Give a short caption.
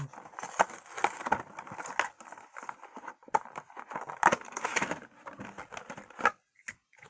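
Clear plastic and cardboard toy packaging crinkling and crackling, with many quick clicks, as a toy car is worked out of its box.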